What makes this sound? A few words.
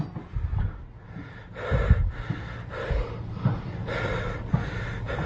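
breathing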